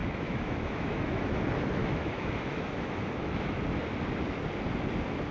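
Steady wind noise rushing over the microphone of a moving bicycle, mostly a low rumble with a hiss above it.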